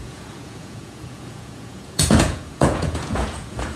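Feet landing on the floor during jumping jacks: a run of thuds starting about halfway through. The first two are the loudest, and softer ones follow about twice a second.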